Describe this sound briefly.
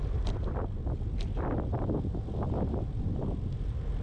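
Wind buffeting an action camera's microphone on a moving bicycle: a steady low rumble with irregular gusty swells, along with tyre and road noise on the paved trail.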